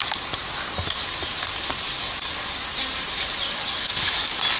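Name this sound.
plant rustling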